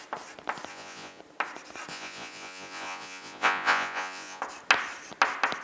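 Chalk writing on a chalkboard: a string of quick taps and scrapes as letters are stroked out, busier and louder in the second half.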